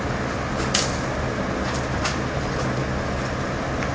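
Steady low background hum, with a few short scratches of a cat pawing at the litter in a litter box, the sharpest about a second in and another about two seconds in.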